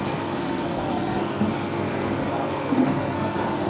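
Steady drone of fire truck engines running their pumps, with two short louder sounds about one and a half and three seconds in.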